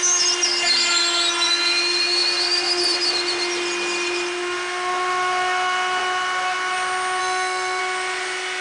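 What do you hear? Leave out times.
Router in a router table running steadily at high speed while a cordless drill spins a square wooden strip through a jig past the bit, turning it into a round arrow shaft. The cutting and the drill add a higher whine that wavers up and down over the steady motor note. The drill spins the blank too slowly, its battery running down, which the owner blames for the thread-like ridges the cut leaves.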